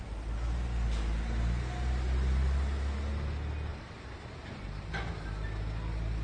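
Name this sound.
vehicle engine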